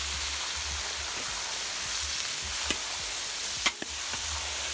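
Chopped duck meat with garlic and ginger sizzling in hot oil in a large wok, stirred with a spatula that knocks and scrapes against the pan a few times in the second half.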